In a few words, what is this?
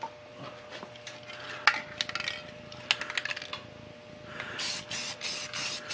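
spray can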